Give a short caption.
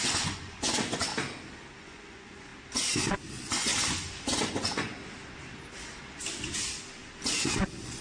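Ultrasonic ear-loop welding machine cycling.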